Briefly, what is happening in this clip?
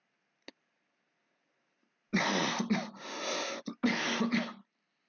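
A person coughing.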